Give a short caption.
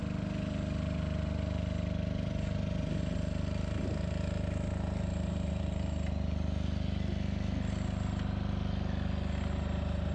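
A steady, loud engine or machine drone with a constant low hum.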